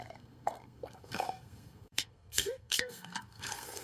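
A person gulping down water in quick swallows: a string of short, wet gulps and clicks, louder in the second half.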